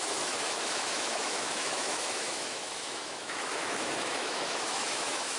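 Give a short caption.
Small Atlantic waves breaking and washing up a sandy beach.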